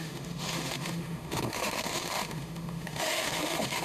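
Plastic food packaging rustling and crinkling as a hand rummages through a refrigerator shelf, in irregular bursts that grow louder near the end.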